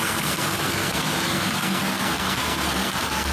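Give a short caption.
OO-gauge model train running on the layout's track, a steady mechanical running noise with a faint ticking of wheels on the rails.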